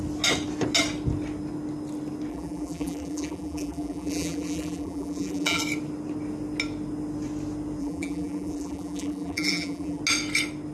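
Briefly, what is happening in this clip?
Metal spoon and fork clinking and scraping on a ceramic plate in scattered sharp clicks, over a steady low hum.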